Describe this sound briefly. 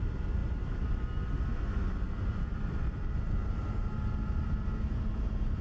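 Kawasaki Ninja RR 150's two-stroke single-cylinder engine through an aftermarket racing exhaust, running continuously as the bike is ridden.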